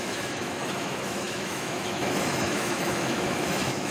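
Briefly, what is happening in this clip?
Aluminium aerosol can production line machinery running: a dense, steady mechanical clatter with a constant humming tone and continual small clicks.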